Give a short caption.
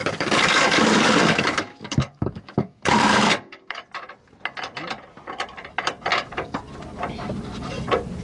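Impact wrench hammering as it runs the engine's motor mount bolts tight.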